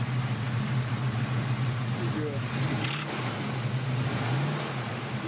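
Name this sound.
car engine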